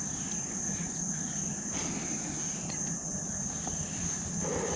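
Crickets chirping in a steady, continuous high-pitched chorus, with a soft, faint breathy sound near the end.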